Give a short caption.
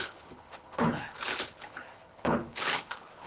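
Claw hammer knocking into dry-rotted OSB plywood and breaking it away.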